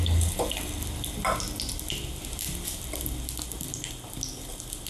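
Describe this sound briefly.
Beaten egg with thin slices of pempek frying in shallow oil in a small pan, a steady sizzle with many small crackles, as for an omelette. A few sharper clicks of a fork against the pan.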